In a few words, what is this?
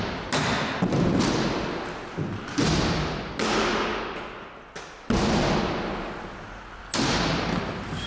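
inline skates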